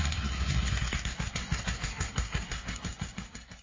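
Motorcycle engine idling with an even pulsing beat of about ten pulses a second, fading away toward the end.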